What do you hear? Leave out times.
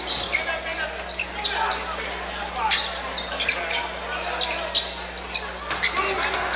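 A basketball dribbling on a hardwood gym floor as a series of sharp bounces, over the chatter and calls of spectators in a large, echoing gym.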